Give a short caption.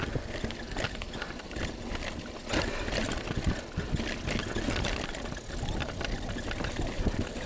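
Mountain bike rattling and clattering over a rough stony track.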